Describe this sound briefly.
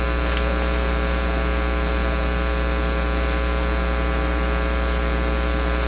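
Steady electrical mains hum with many evenly spaced overtones, with a few faint ticks.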